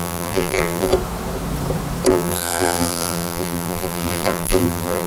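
A few light, sharp clicks of steel bicycle cassette sprockets being handled and slid onto a freehub body, spread out over several seconds.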